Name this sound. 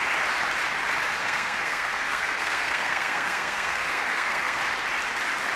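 applause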